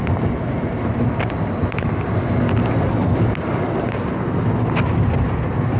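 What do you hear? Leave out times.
Inside the cabin of a Toyota taxi on the move: steady low engine and road rumble, with scattered light clicks and knocks.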